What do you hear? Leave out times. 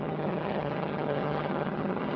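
An aircraft flying low overhead, most likely a helicopter: a loud, steady engine drone with several tones in it, drowning out everything else.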